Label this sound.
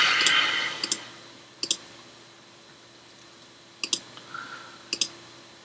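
computer mouse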